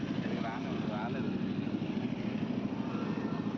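A motor vehicle engine running steadily close by, with a fast, even pulsing and no revving. A faint voice is heard briefly about half a second in.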